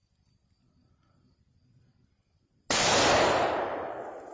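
A single rifle shot about three seconds in, very loud and sudden, its echo through the woods fading over the next second and a half.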